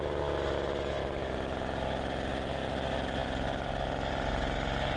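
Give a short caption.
Oshima 2P earth auger's 49.9 cc single-cylinder two-stroke engine running steadily at high speed as the auger bores into hard, root-filled soil.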